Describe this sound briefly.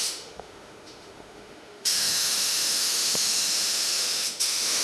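Compressed-air gravity-feed spray gun hissing as it sprays a coat of reduced polyester primer.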